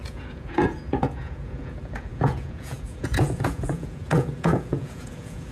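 Finger-jointed pine beehive box boards knocking together as the glued joints are pushed and tapped into place by hand: a series of sharp, irregularly spaced wooden knocks.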